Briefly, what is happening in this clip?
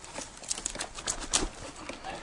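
Irregular crackling, rustling and clicking as hands handle a dead grouse and its feathers with a knife close by.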